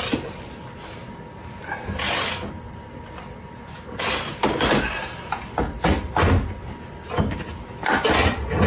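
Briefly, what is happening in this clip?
Metallic clicks and clatter of a socket ratchet and hand tools loosening the bolts of a Ford F-150's factory tow hook, in bursts with short pauses between.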